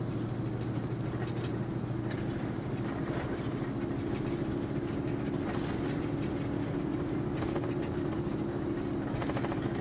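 Intercity bus cabin while driving: a steady low engine hum mixed with even road noise.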